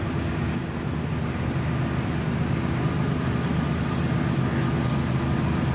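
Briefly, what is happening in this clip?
Diesel locomotive's multi-chime air horn sounding in several long blasts, its chord shifting in pitch between blasts as the train passes.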